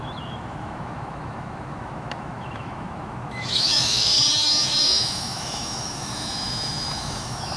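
The small electric motor and propeller of a Flyzone micro Tiger Moth RC biplane spooling up to a high whine about three and a half seconds in as it is hand-launched, then growing fainter.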